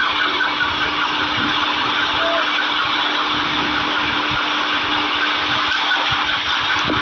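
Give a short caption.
Steady background hiss with a low, even hum underneath.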